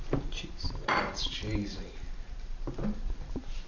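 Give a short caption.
A kitchen knife cutting and clinking against a ceramic plate, with sharp knocks now and then, under indistinct talk.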